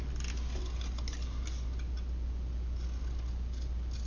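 Small craft scissors snipping through a stamped piece of card, several quick snips in the first couple of seconds and a few more after, over a low steady hum.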